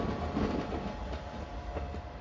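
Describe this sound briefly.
Train wheels rolling slowly over rail joints.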